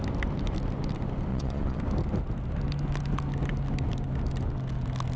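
Wind and road noise of a motorcycle at motorway speed, with scattered clicks of raindrops striking the camera. From about two and a half seconds in, the Yamaha MT-09 Tracer 900's three-cylinder engine holds a steady hum at cruise.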